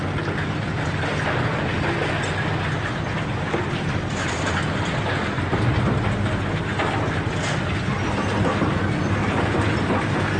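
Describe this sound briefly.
Heavy demolition excavators' diesel engines running steadily under load.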